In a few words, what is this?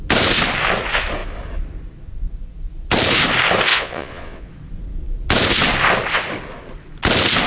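assault rifle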